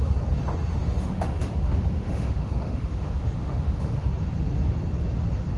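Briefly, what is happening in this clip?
Steady low background rumble with a few faint, scattered clicks from a caulking gun as clear silicone is squeezed into the trunk lid's mounting holes.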